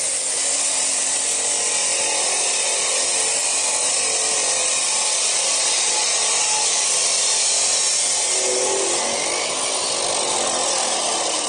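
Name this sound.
cut-off saw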